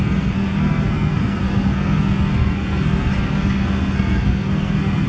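Steady low machine hum: a constant drone with rumble beneath it, unchanging throughout.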